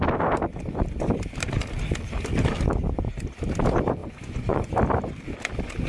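Mountain bike riding over a rocky trail: tyres and frame knocking and rattling over stones in quick, irregular clicks, with steady wind rush on the chest-mounted camera's microphone.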